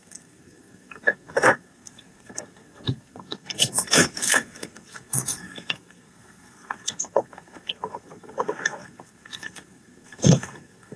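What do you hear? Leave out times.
Crinkling and scattered clicks of a clear plastic ring binder being handled and opened.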